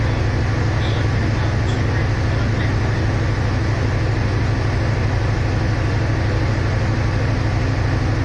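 Diesel power of a standing passenger train idling: a steady deep hum with a fast, even throb that does not change.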